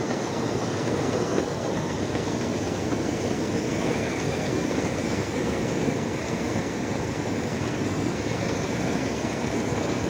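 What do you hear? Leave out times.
Combine harvester running steadily at work, its engine and unloading auger giving an even mechanical clatter while wheat grain pours from the spout into a trailer.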